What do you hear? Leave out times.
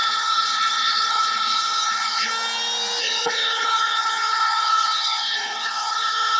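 Router spindle of a homemade CNC machine milling 18 mm plywood: a steady high whine over a light cutting hiss.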